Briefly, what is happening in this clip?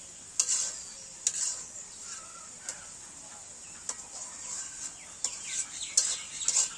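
Flat metal spatula scraping and knocking against a metal karai as a thick mango-pickle mixture is stirred, in irregular strokes. Chickens cluck now and then in the background.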